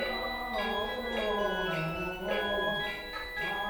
馬崗漁村, New Taipei City - Funeral sounds
Funeral sounds, Small fishing village, Traffic Sound, Very hot weather
Sony PCM D50+ Soundman OKM II
New Taipei City, Taiwan